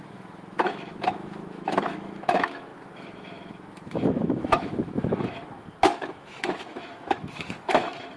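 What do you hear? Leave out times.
Wooden dummy (mook jong) being struck in Wing Chun practice: sharp wooden clacks of arms hitting its wooden arms and leg, in quick irregular flurries of knocks with short pauses between.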